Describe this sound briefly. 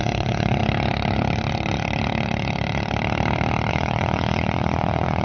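Klotok drag-race boat engines running hard, a loud, continuous engine note.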